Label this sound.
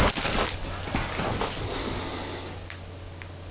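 snack wrapper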